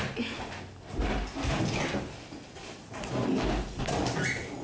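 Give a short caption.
Refrigerator being loaded: irregular knocks and clatter of the fridge door and of drink bottles set onto its shelves.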